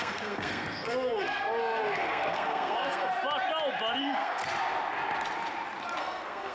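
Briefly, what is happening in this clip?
Ball hockey played on a gym's hardwood floor: sharp clacks of sticks and the ball hitting the floor and walls, echoing in the large hall. Voices and shouts from the players and bench run through it.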